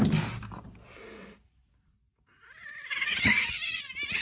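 Cats in a territorial standoff: a sudden loud cat cry that fades over a second or so, then, after a short pause, a longer wavering yowl.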